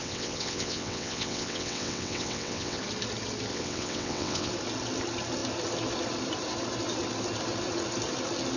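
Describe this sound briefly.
Old Magic Chef top-load washing machine agitating: continuous sloshing and swishing of water and clothes in the tub over a steady low hum from the machine.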